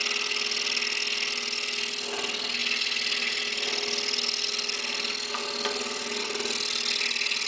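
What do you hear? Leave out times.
Excalibur scroll saw running steadily, its fine blade cutting a tight curve in a thin wooden plaque as the piece is turned by hand.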